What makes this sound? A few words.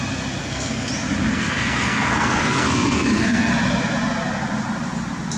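engine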